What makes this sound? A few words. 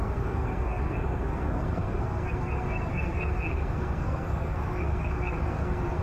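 bird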